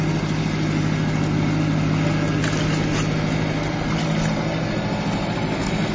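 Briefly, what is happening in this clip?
Kubota MU5501 tractor's diesel engine running steadily under load as it drives a rotavator through wet paddy mud.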